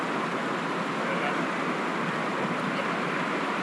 Spa Park, Jelenia Góra, Poland - (890) Windy park atmosphere
Recording of a spa park atmosphere on a windy day with clearly hearable tree branches squeaking.
Quality isn't best due to the weather conditions...
Recorded with an Olympus LS-P4.
województwo dolnośląskie, Polska